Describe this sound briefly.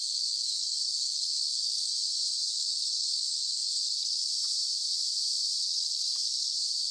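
Male cicadas singing: a loud, steady, unbroken high-pitched buzz.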